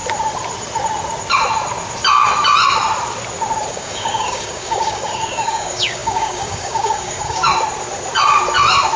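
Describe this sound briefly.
Wild bird and insect sounds.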